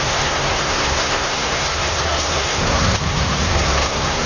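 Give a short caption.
Steady rain falling on wet pavement, with low rumbles swelling and fading several times.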